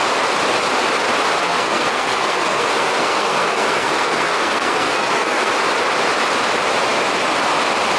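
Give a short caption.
Steady rush of flowing water from a jungle stream and its cascades, a constant hiss with no breaks.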